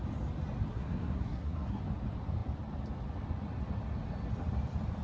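Steady low rumble of road and engine noise inside a moving van.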